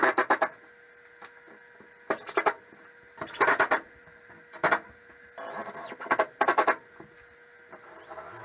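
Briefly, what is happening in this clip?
Drywall patching work.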